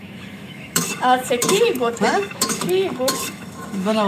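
Metal spoon stirring and scraping in a black wok on a wood-fired mud stove, with sharp clinks of metal on metal from about a second in.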